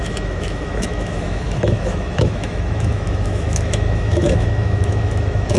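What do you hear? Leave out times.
Sharp, irregular clicks and scrapes of a thin metal tool chipping and prying shattered back glass off an iPhone 11's frame, with small glass shards clinking.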